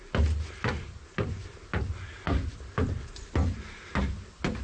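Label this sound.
footsteps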